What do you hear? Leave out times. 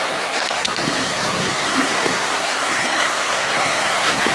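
A passenger ferry coming alongside the quay: a steady rush of churned water and engine noise that grows louder as the boat draws near.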